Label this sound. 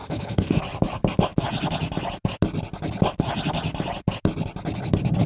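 pencil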